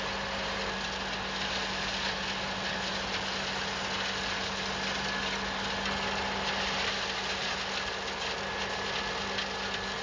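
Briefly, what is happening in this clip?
Case IH 94 Series tractor running steadily, driving a flail hedge cutter that is cutting through a hedge. The sound is a dense, even mechanical noise over a constant low hum.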